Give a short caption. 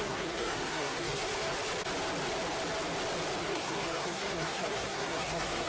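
Holi festival drums and a crowd, heard as a loud, steady wash of noise with no clear beat.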